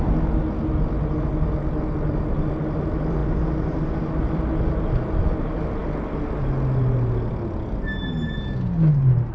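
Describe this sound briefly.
Electric bike motor whining while riding: the whine climbs in pitch as the bike speeds up, holds.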